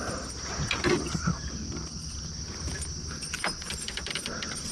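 Insects chirring steadily in the background, with scattered small metallic clicks as a spinnerbait's hook and wire are worked free of a small northern pike's mouth by hand, thickest about three and a half seconds in.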